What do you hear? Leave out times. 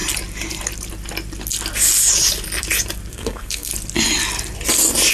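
Close-up eating sounds of two people eating rice and chicken curry with their hands: wet squelches from fingers working the rice, and chewing and lip smacks. These come in scattered short bursts over a steady low hum.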